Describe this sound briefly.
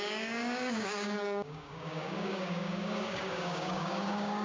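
Rally cars taking tarmac stage corners, their engines revving hard with pitch rising and dropping through gear changes, in several short clips cut together.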